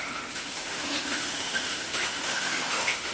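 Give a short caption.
Small child's bicycle with training wheels rolling over paving, with rattling and clicking over a steady hiss.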